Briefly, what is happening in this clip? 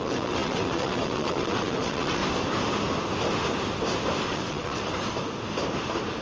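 R42 New York City subway train pulling into the station, its wheels rumbling and clattering over the rails with some squeal.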